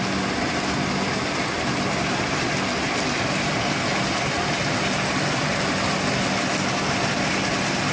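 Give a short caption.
Chicken adobo in a thick ketchup-based sauce simmering and bubbling in a frying pan, over a steady low hum.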